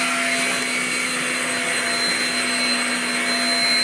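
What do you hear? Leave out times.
Shark Rocket stick vacuum with a self-cleaning brushroll running steadily on carpet: a high motor whine over the rush of suction.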